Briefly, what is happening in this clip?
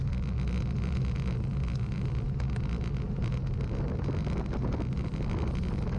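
A motor vehicle's engine running steadily under way, a constant low drone with wind noise on the microphone.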